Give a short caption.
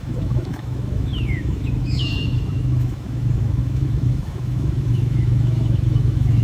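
Steady low hum of an engine running.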